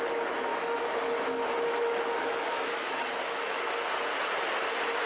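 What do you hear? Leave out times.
Network Rail rail grinding train passing slowly at close range, with a steady whine over continuous running and wheel noise.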